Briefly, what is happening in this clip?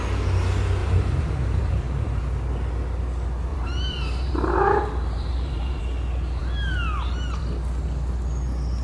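Kittens mewing.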